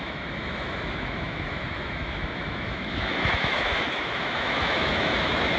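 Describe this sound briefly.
Rushing mountain creek tumbling over rocks, a steady whoosh of white water.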